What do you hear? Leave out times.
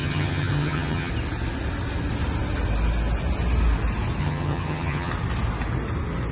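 A Cadillac SUV pulling away from the curb and driving off across an asphalt parking lot: steady engine and tyre noise over a low rumble.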